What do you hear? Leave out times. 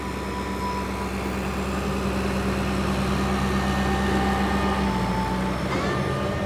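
Ambient documentary score.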